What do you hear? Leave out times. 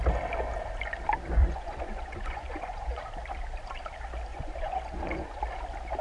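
Muffled underwater noise picked up by a camera in its housing on a speargun: a steady watery hiss and low rumble, with a few short knocks.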